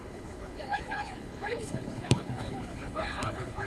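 Players calling out on a football pitch, faint and distant. A little past halfway comes a single sharp knock of a football being kicked.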